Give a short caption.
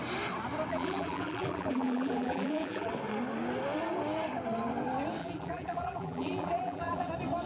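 Two drift cars, a Nissan GT-R and a Mazda RX-7, running in tandem at high revs, their engine notes rising and falling as they slide. Their tyres squeal and skid throughout.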